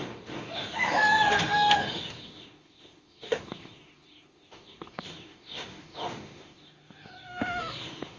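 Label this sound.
chicken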